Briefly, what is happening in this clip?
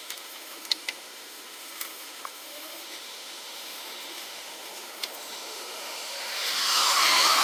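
Scattered clicks and rustling as a coil of black polyethylene pipe is handled and fed into a trench.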